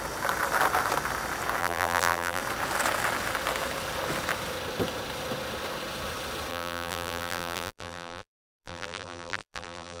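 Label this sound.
car engine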